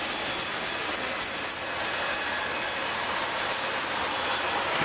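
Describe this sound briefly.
Large sawmill band saw running and cutting through a log, a loud steady hiss of the blade in the wood over the hum of the machinery.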